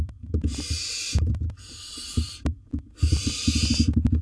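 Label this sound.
barn owl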